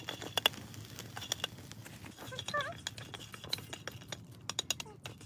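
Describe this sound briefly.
Irregular sharp clicks and crackles from beetles dry-roasting in a frying pan over a wood fire, with chopsticks clicking against the pan.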